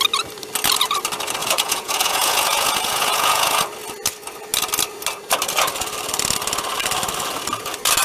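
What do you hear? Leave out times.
Irregular knocks, clanks and rattles of hand work on a bare steel car body shell, over a steady hum.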